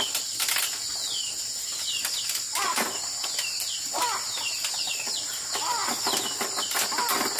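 Chickens calling in short, scattered clucks and peeps over a steady high insect buzz, with a few sharp clicks.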